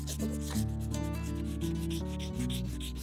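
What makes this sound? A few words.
sandpaper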